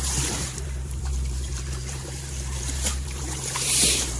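Steady low engine hum, of the kind a boat's motor makes running nearby, over sea water lapping against breakwater rocks. A short hiss comes about three and a half seconds in.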